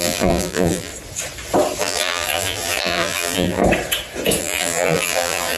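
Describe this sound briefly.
Dry-erase marker writing on a whiteboard: a faint run of short, irregular strokes and taps as figures and symbols are written.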